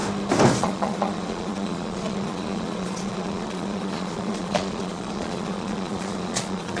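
A steady low electrical hum from the workbench, with a short knock about half a second in, a few small clicks right after it, and single faint clicks later, as things are handled on the bench.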